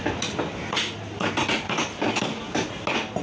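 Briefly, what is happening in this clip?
Butcher's blade striking a wooden chopping block over and over as beef is cut.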